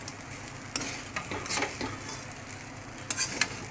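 Spatula stirring and tossing rice in a metal kadai over a steady low sizzle, with several sharp scrapes and clicks of the spatula against the pan.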